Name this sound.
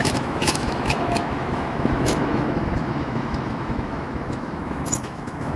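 metal parts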